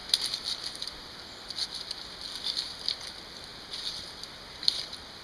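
A fork poking holes in raw red potatoes: faint, irregular little clicks and taps scattered through a few seconds of quiet.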